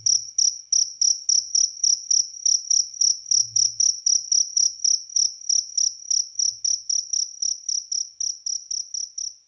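A cricket chirping: one high, clear chirp repeated evenly about four times a second, growing fainter near the end.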